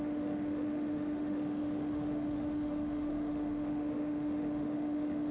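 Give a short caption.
JCB JS205 tracked excavator running steadily.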